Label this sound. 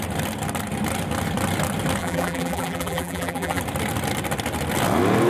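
race car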